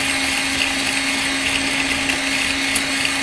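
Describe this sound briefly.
Electric mixer with twin beaters running at a steady speed, whipping egg yolks with sugar into a creamy mass. The motor holds one even pitch.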